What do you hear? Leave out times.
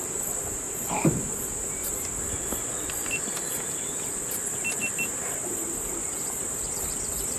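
Insects in a steady, high-pitched drone, with a few short clicks and knocks over it.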